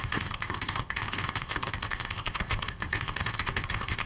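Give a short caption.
Typing on a Compaq-branded Cherry G80-1800 keyboard with vintage PCB-mounted Cherry MX Brown tactile switches and Cherry doubleshot keycaps: a dense, steady run of keystrokes broken by a few short pauses.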